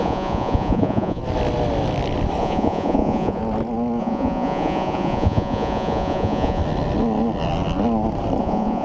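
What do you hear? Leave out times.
Yamaha YZ125 single-cylinder two-stroke motocross engine ridden hard, its pitch repeatedly climbing and dropping as the throttle is worked and gears change, heard from the rider's helmet camera.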